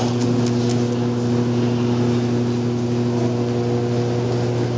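Steady drone of a gym's ventilation air-handling units: a constant low hum with several higher steady tones above it, over a hiss of moving air.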